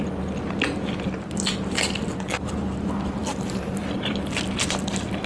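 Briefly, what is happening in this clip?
Close-miked biting and chewing of puri, deep-fried puffed Indian bread, scooped with curry: irregular crisp crunches.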